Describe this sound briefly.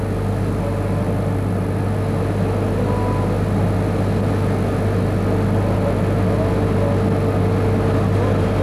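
Diesel engine of a Liebherr LTM 1800 mobile crane running steadily with a steady whine over a low hum.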